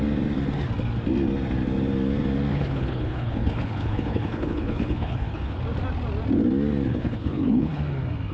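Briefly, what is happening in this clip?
KTM dirt bike engine revving up and dropping back again and again as the rider works the throttle on a tight, rutted trail, picked up close by a helmet-mounted camera.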